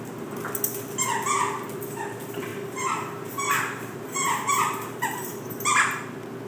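A stuffed squeaky dog toy squeaking over and over as dogs bite and tug it: about eight short, high squeaks at an uneven pace.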